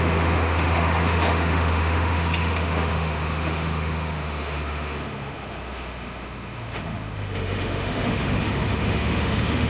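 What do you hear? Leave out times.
Case IH 1056 XL tractor's six-cylinder diesel engine pulling a John Deere 360 pull-type combine while it threshes, running steadily together with the combine's threshing machinery.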